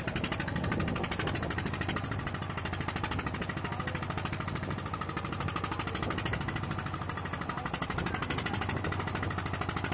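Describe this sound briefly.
Small wooden fishing boat's engine running steadily with a rapid, even chugging beat.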